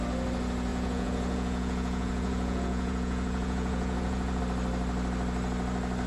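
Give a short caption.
Spray foam rig's Isuzu diesel generator running steadily, a loud, even low hum.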